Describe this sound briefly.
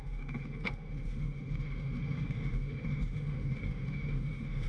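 Mountain bike rolling fast over a dirt trail, picked up by a camera mounted on the front fork: a loud steady rumble of the front tyre and wind on the microphone, with sharp knocks and rattles here and there as the wheel hits bumps.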